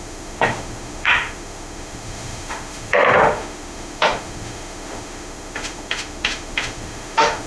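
A pool shot: a light click of the cue tip on the cue ball, a sharp click of the cue ball striking an object ball, then the loudest sound, a longer clattering knock as the object ball drops into a pocket. After it come another click and a run of lighter clicks.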